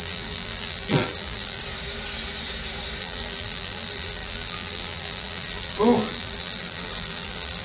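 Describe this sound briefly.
Bathroom sink tap running steadily while someone washes at the basin, with a few brief louder sounds, splashes and knocks, scattered through it.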